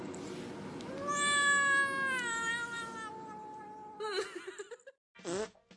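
A domestic cat gives one long drawn-out meow that slowly falls in pitch, then a few short wavering calls.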